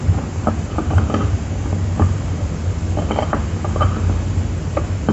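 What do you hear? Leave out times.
Metal spoon stirring dry sugar and cornstarch in a small ceramic bowl: faint, irregular clicks and scrapes of the spoon against the bowl.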